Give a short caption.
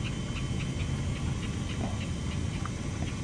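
Swamp ambience: a steady low rumble with faint, rapid high ticking that comes and goes in runs, and a few sharp clicks.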